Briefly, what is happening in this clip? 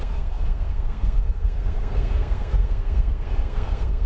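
Tractor pulling a heavy disc harrow through a field, a steady low rumble with wind buffeting the microphone.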